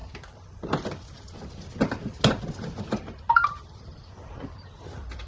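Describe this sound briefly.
Hands working at a car's plastic wheel-arch liner and its Torx screws: irregular faint clicks, taps and scrapes of plastic, with a few sharper knocks, over a low steady background rumble.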